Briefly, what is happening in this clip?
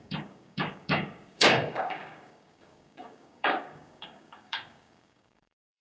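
Foosball table in play: an irregular string of sharp knocks and clacks as the ball is struck by the rod figures and rebounds off the table walls.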